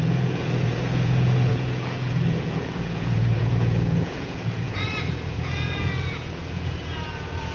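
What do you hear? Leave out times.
Toyota LandCruiser 80 series engine labouring slowly through deep ruts.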